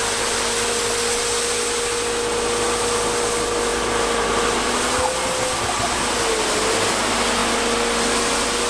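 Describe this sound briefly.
Volvo EWR150E wheel excavator's diesel engine running while its hydraulically driven rotating snow-sweeper brush spins and sweeps snow. A steady whine goes through it, dropping out and wavering a few times, over a hiss.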